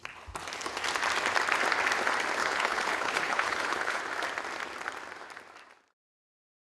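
Audience applauding: a few claps just under half a second in, swelling to full applause, then tapering and cutting off suddenly about six seconds in.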